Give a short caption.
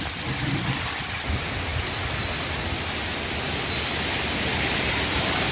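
Strong wind blowing in gusts, a steady rushing hiss that swells and eases.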